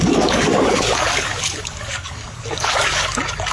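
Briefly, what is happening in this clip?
Muddy water splashing and sloshing as a baby elephant rolls in a shallow pool, coming and going in irregular swells.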